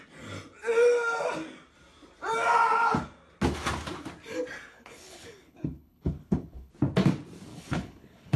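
Two loud wordless vocal cries from a person, followed by a run of thumps and knocks as a body hits and flails on the floor against furniture.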